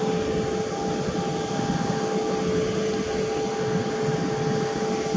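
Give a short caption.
Airbus A320neo's CFM LEAP-1A turbofan engines running at taxi idle: a steady whine over an even rush of jet noise.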